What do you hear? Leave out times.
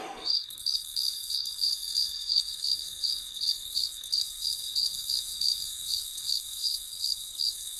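Crickets chirping.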